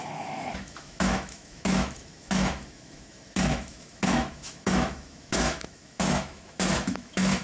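A hammer striking the bottom of an upturned metal baking pan about ten times, in a steady run with a short pause partway, to knock a freshly cast zinc piece and its mold out of the pan.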